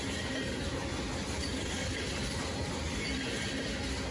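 Tank cars of a freight train rolling past at track speed: a loud, steady rumble of steel wheels on rail.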